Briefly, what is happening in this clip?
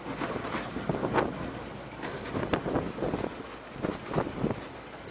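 Miniature railway carriage running along the 15-inch gauge track, its wheels clacking over rail joints in irregular clusters of knocks over a steady running rumble.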